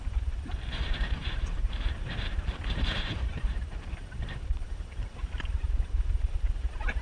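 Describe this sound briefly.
Wind buffeting a body-worn action camera's microphone while its wearer runs, a gusty low rumble.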